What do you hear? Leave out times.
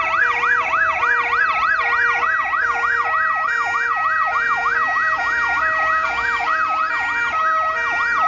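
Siren and Fiamm warning horns of a Volkswagen Crafter ambulance on an emergency run.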